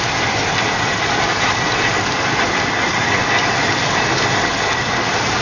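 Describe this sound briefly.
Olive-oil-marinated zucchini slices sizzling on a gas grill's hot grates, a steady hiss.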